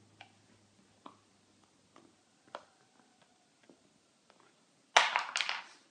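Dog gnawing on a chew treat: scattered faint clicks and crunches, then a louder burst of noise lasting under a second about five seconds in.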